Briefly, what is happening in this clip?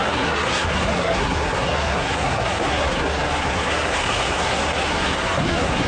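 Steady rushing and splashing of water over the low hum of a running engine, the sound of rescue-service pumps at work.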